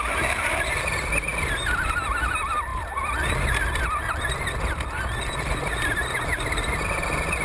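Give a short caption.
Radio-controlled off-road truck driving through shallow creek water, heard from a camera mounted on the truck. Its motor whine rises and falls in pitch with the throttle over a constant rumble and splashing.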